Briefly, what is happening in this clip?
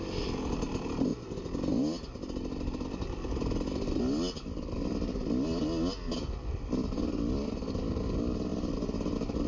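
1996 Kawasaki KX250 single-cylinder two-stroke dirt bike engine with an FMF Gnarly expansion-chamber exhaust, ridden hard: its revs rise and fall over and over as the throttle is worked, with a few brief drops where the throttle is shut.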